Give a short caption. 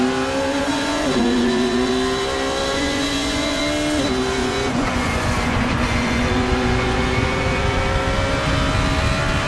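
Engine of an open-cockpit sports-racing car on a track lap, heard onboard.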